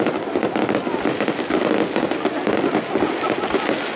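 Fireworks going off in rapid succession: a dense, irregular string of sharp pops and crackles, several a second.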